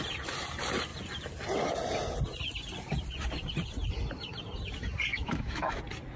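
Chickens clucking softly, with short scattered calls, as they gather at a dish of soil holding dug-up cutworms.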